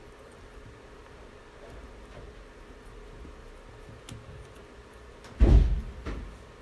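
Handling of a laptop's display hinge and chassis on a workbench: a few faint small clicks, then one loud dull thump about five seconds in, followed by a lighter knock.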